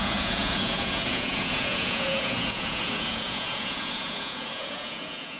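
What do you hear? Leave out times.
GWR King class steam locomotive 6023 moving slowly.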